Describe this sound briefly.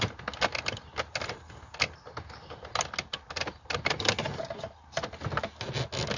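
Small plastic clicks and rattles, many short irregular clicks, as hands work the wiring connectors loose from the back of a Renault 9 Broadway's plastic instrument cluster.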